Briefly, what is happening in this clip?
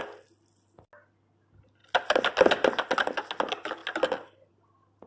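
Silicone-coated wire whisk beating egg yolks and water in a plastic measuring jug, a fast run of clicking and sloshing taps against the jug.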